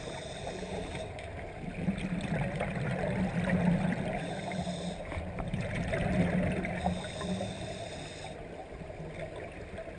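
Scuba diver breathing through a regulator underwater: hissing inhalations alternating with rumbling, bubbling exhalations, repeating over several breaths.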